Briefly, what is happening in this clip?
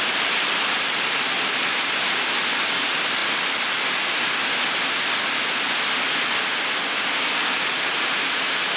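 A freight train of open wagons behind an M62-type diesel locomotive rolls past on the rails.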